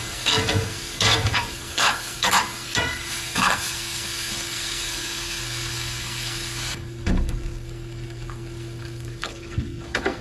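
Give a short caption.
Cold milk poured into a hot cast-iron skillet of browned sausage and flour, sizzling loudly the moment it hits the pan, the hiss easing off slowly as the gravy base heats.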